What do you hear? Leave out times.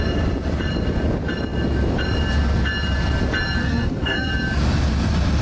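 GE P42 Genesis diesel locomotive passing close at speed.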